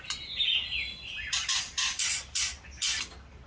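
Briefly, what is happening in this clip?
White-rumped shamas singing: varied whistled phrases broken by short pauses, mixed with bursts of rapid sharp clicking notes.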